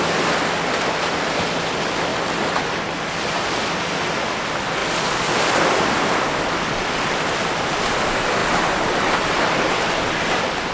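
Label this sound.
water waves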